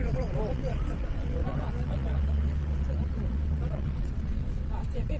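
Mahindra Bolero pickup driving slowly over a rough dirt road: a steady low engine and road drone heard from the open cargo bed.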